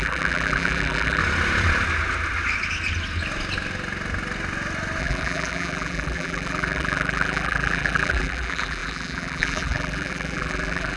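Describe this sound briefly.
Go-kart's small engine running continuously under way on a lap, heard from on board the kart.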